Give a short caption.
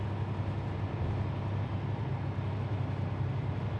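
A 2011 NABI 40-SFW transit bus's Cummins ISL9 diesel engine running with a steady low drone, heard from on board, with its ZF Ecolife automatic transmission nearly silent.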